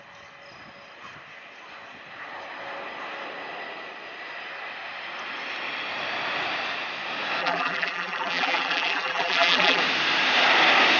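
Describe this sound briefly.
Antonov An-124's four Progress D-18T turbofan engines on a low landing approach.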